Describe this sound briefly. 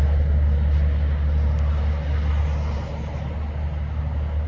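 A heavy diesel truck driving past on the road.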